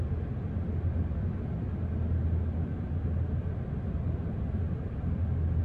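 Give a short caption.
Mercedes-Benz Citaro Facelift city bus under way: a steady low engine and road rumble.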